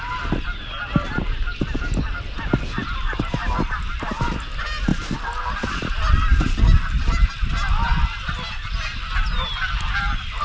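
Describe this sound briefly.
A flock of birds calling over each other in a busy, continuous chatter, with scattered low thumps underneath.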